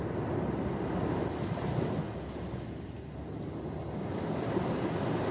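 Ocean waves washing onto a shore: a steady rush of surf that swells, eases off in the middle, and swells again.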